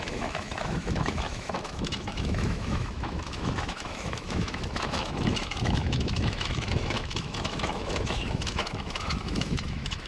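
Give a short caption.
Enduro mountain bike riding down a rocky dirt singletrack: tyres rolling and crunching over dirt and stones, with the bike rattling and knocking in an irregular clatter over the bumps.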